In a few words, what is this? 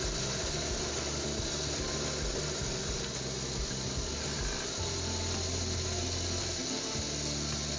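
bench grinder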